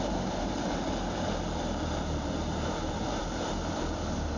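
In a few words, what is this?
snow blower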